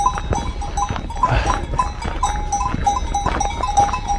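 Bells on grazing sheep clinking irregularly, with short ringing notes at two pitches repeating several times a second.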